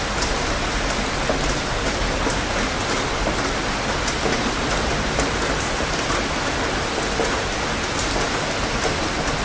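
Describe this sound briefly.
Steady rain falling, an even hiss with scattered sharp ticks of single drops striking.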